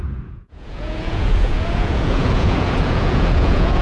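Steady wind on the microphone over surf breaking on a beach, starting after a brief silence about two-thirds of a second in.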